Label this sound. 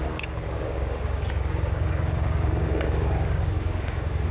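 engine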